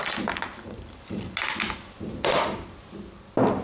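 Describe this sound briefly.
Hands working raisins into sticky paska dough in a plastic tub: first a run of light clicks and knocks as the raisins are tipped out of a small glass bowl and pressed in.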